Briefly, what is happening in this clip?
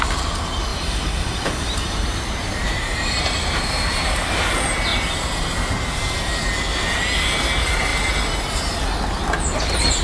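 Small electric 1/18-scale RC rally car's motor and gears whining, the pitch rising and falling as it speeds up and slows through the corners, over a steady low rumble.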